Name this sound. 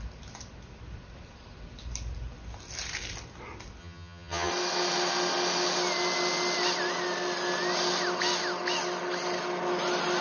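power drill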